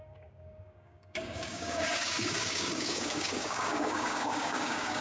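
A 1990s 3.5-gallon Kohler Kingston Waterguard toilet flushing through its exposed flush valve. A sudden loud rush of water breaks in about a second in and keeps going as the bowl flushes.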